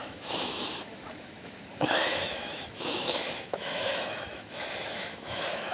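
Heavy breathing close to the microphone from someone out of breath while hiking, with a hissy breath about once a second.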